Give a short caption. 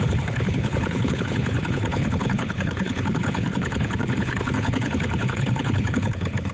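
Small fishing boat's engine running steadily under way, a fast, even mechanical rattle.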